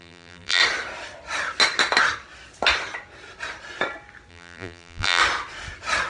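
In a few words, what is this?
kettlebell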